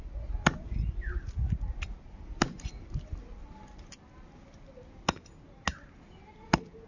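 A large knife chopping raw chicken on a wooden log chopping block: five sharp chops at irregular intervals.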